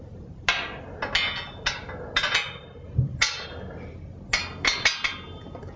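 Metal T-bar clanking against the iron side rails of a bedstead as it is fitted into place underneath them: about a dozen irregular sharp knocks, each with a short metallic ring, bunched in the first and last thirds.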